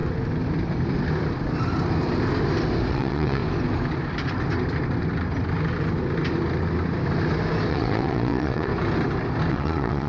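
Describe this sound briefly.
M-84 main battle tank's V12 diesel engine running steadily as the tank drives on gravel, with its tracks grinding over the stones.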